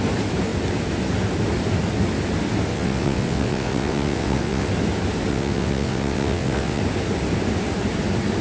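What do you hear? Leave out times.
Steady rush of a small waterfall cascading over rocks into a pool, a continuous even roar of falling water.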